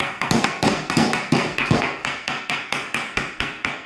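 Rock-hard stale French bread loaf being rapped, a fast, even run of sharp knocks about five a second; the loaf is so dried out it knocks like a solid object.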